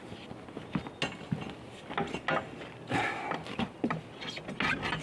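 Tools and parts being handled during a repair: a series of sharp knocks and clicks, loudest about two and two and a half seconds in and again near the end, with a short scrape between them.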